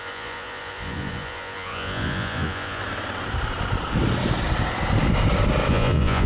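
Honda Africa Twin CRF1000L's parallel-twin engine idling at a standstill, then pulling away: its note rises about one and a half seconds in, holds, and falls back near the end. Wind buffets the microphone more and more as speed builds.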